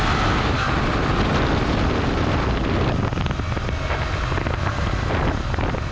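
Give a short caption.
Yamaha R15's single-cylinder engine pulling as the motorcycle speeds up.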